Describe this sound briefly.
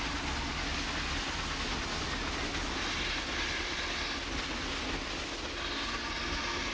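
Steam locomotive whistle blowing a chord of several notes.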